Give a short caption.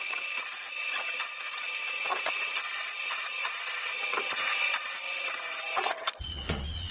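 MIG welder tack-welding steel plates.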